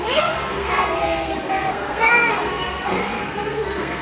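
Young children's voices: a child talking, with other children chattering around him.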